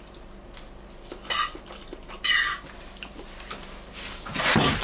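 Metal fork scraping and clinking against a ceramic plate, two short strokes about a second and a half and two and a half seconds in, the second ringing briefly. A louder, duller short sound comes near the end.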